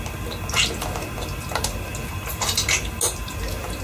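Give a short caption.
Scattered small clicks and ticks at irregular intervals over a faint steady hum.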